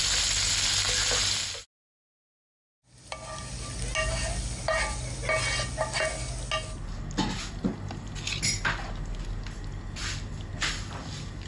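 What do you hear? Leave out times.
A wooden spoon stirs kubbeh in a pot of yogurt with a few light knocks.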